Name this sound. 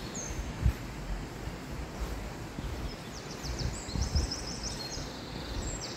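songbird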